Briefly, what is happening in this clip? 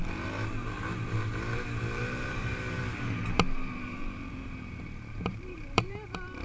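Dirt bike engine revving up and dropping back in repeated swells as it rides a gravel road.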